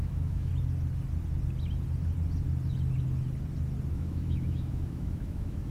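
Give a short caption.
Outdoor river ambience: a steady low rumble with faint, short high chirps scattered through it.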